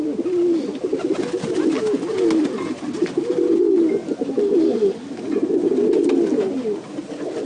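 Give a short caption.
A flock of Macedonian dönek pigeons cooing continuously, many birds overlapping, with a few brief sharp noises here and there.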